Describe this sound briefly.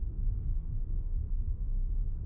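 Car driving on a city road: a steady low rumble of tyres and engine.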